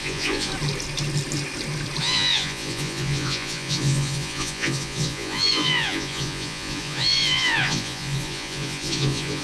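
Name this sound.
tap and kitten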